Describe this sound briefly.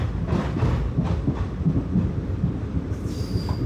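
Passenger train coaches rolling slowly into a station.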